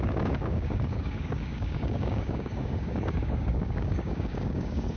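Wind buffeting the microphone on a moving motorcycle, with the bike's road and engine noise underneath; it cuts off abruptly near the end.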